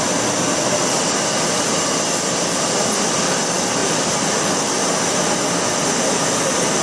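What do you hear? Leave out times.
Jet airliner's engines running on the ground, a loud steady rushing noise.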